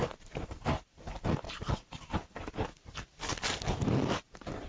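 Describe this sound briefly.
Person biting and chewing chunks of freezer frost: a run of irregular crisp crunches, some loud, with short pauses between.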